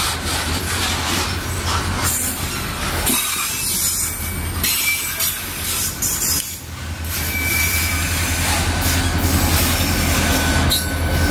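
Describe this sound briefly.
Diesel-hauled freight train passing close by: a heavy low locomotive engine rumble with the clatter and screech of wagon wheels on the rails.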